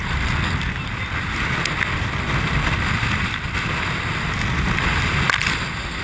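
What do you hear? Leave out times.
Wind buffeting the microphone and water rushing past the bow of a boat running through big waves, with a few sharp ticks as spray hits.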